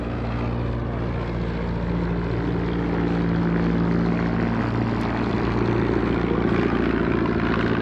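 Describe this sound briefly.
A First World War biplane fighter's piston engine and propeller droning steadily through a display pass.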